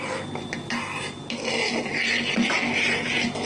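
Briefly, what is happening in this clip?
A metal spoon stirs a foamy lye-and-oil soap mixture in a metal pot, scraping against the pot in rapid strokes.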